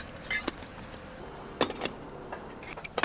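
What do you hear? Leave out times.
Kitchen clatter.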